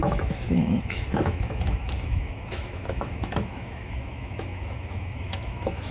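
Scattered plastic clicks and knocks as a sealed lead-acid battery block is worked down into a tight-fitting plastic battery case, with one sharp knock about a second and a half in the loudest, over a low steady rumble.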